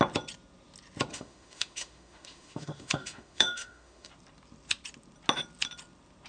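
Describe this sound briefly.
A kitchen knife cutting an avocado on a wooden board and ceramic dishes and utensils clinking, in scattered knocks and clinks.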